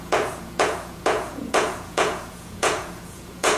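Chalk writing on a chalkboard: a run of about eight short tapping strokes, roughly two a second, as letters are written.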